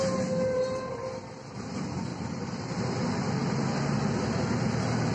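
Cabin noise inside a Volvo 7000A articulated bus: a steady engine and running drone, with a brief whine near the start. The noise dips about one and a half seconds in, then grows louder and steadier from about three seconds.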